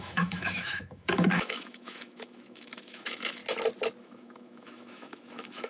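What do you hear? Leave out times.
Hand assembly of a carbon-fibre drone frame arm: scattered clicks, taps and light clinks as the tubes, clamp fittings and small screws are handled and fitted together.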